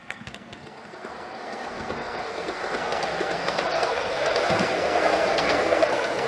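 OO gauge model multiple unit running past on the layout track, its wheels ticking over the rail joints. The sound builds as the train nears, is loudest about four and a half to five and a half seconds in, and begins to fade near the end.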